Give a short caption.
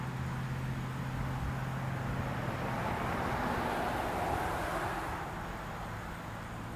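Road traffic.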